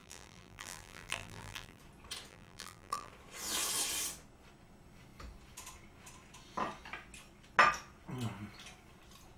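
Chewing of raw beef with soft wet mouth sounds, and chopsticks and a small plate clicking and tapping now and then. A sharp clack near seven and a half seconds in is the loudest sound, and a short breathy hiss comes about three and a half seconds in.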